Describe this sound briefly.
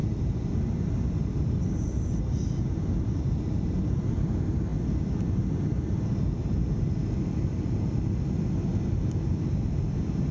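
Steady, loud low rumble of an aircraft in flight.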